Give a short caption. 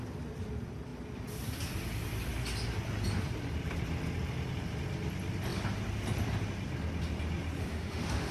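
2009 Scania N230UD double-decker bus, heard from inside: its five-cylinder diesel engine running under way with road noise, the engine note rising and falling through the gears. A few bursts of hiss break in.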